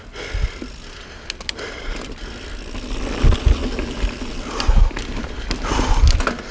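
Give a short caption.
Niner Jet 9 RDO full-suspension mountain bike riding dirt singletrack.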